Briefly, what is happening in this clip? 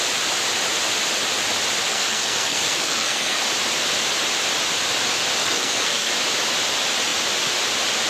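Steady rushing of falling water from a waterfall, an even hiss with no breaks.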